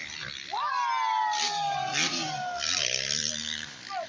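Motocross bike engine revving up sharply about a second in, then its pitch falling slowly over the next two seconds as it runs down.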